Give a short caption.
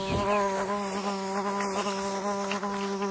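A fly's wings buzzing in a loud, steady hum.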